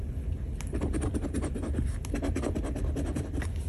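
A coin scraping the coating off a scratch-off lottery ticket in a quick run of short strokes, starting about a second in and stopping just before the end.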